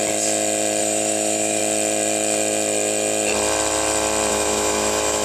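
Small portable air compressor of a windshield chip-repair kit running with a steady hum, powering the injector that pulls a vacuum on the crack; its low hum changes about three and a half seconds in.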